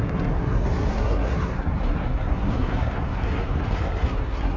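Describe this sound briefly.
Loud, steady wind buffeting the microphone in flight under a paraglider.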